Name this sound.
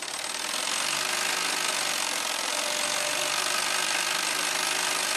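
sewing machine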